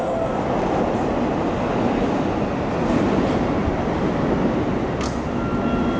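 Seibu 40000 series electric train standing at the platform, its running equipment giving a steady mechanical noise, with a short sharp hiss about five seconds in.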